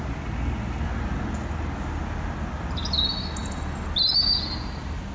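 Outdoor garden ambience: a steady low rumble with two short bird calls, each about half a second long, the first about three seconds in and the second a second later.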